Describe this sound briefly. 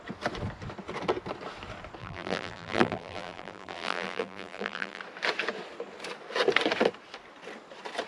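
Cardboard box being opened and a fuel filter pulled from its packaging: a run of handling rustles, scrapes and clicks of cardboard and plastic.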